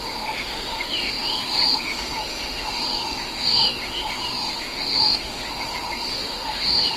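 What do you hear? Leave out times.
Chorus of calling insects and frogs.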